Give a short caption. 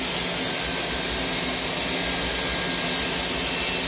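CNC vertical turning lathe running steadily with a hum and a machine whine.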